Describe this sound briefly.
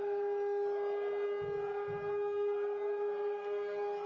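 Conch shell (shankh) blown in long, steady held notes for worship.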